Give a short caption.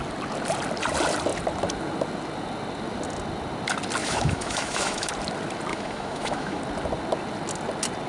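A steady rush of river water.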